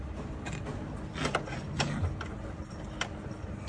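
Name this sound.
Allen key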